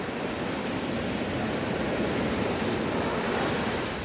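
Pacific Ocean surf breaking and washing up onto a black sand beach: a steady, dense rush of water, heaviest in the low range, easing slightly near the end.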